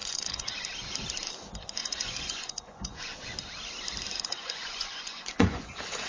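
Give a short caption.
Spinning reel being cranked on a retrieve, its gears ticking faintly over water lapping at a kayak.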